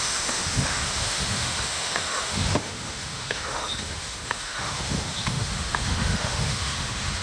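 Spicy chicken stew simmering in a wide cast-iron cauldron pan as a wooden spatula stirs it, with scattered small pops and ticks over a steady low wind rumble on the microphone.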